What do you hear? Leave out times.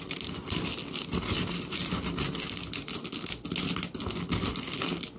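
Thin, flexible plastic cup squeezed and worked by fingers, giving a dense, continuous crinkling and crackling.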